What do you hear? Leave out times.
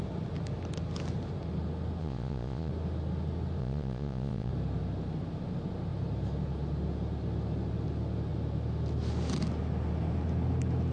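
Bus engine running steadily, heard from inside the passenger saloon, with a few sharp clicks and rattles.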